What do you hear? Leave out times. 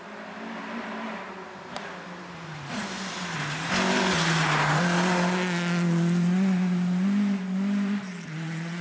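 Two rally cars, one after the other, approaching and passing at full throttle on a snowy stage. Each engine note builds to a loud pass, its pitch climbing and dropping several times, and each cuts off abruptly.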